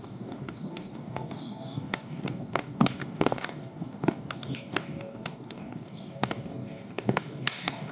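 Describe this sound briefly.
Wood fire crackling in a fire pit, with irregular sharp pops and snaps.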